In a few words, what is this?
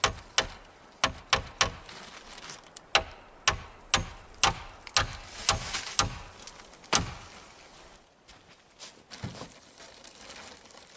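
knocking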